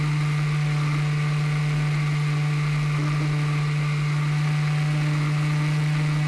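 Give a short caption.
ST Model Discovery RC plane's motor and propeller running at steady cruise throttle, a loud, even drone heard from on board the plane.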